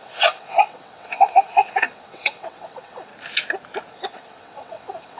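Hens clucking in short, quick notes, with a few sharp taps as they peck at the red plastic nipple drinkers of a barrel waterer.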